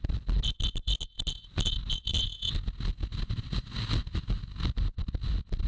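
Heavy wind buffeting on an action camera's external microphone on a motorcycle at around 80–95 km/h: low, rumbling gusts that chop in and out and drown the engine. Above about 50 km/h the external mic is overwhelmed by this wind noise. A high steady tone sounds over it for about two seconds, starting about half a second in.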